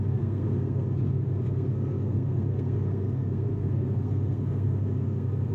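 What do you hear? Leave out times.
Cabin noise of an ATR 42-500 turboprop airliner in flight: a loud, steady, low drone from its engines and propellers, heard from inside the cabin.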